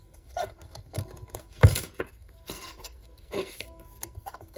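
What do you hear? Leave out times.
Clear plastic binder sleeves crinkling and rustling as paper cards are slid into their pockets.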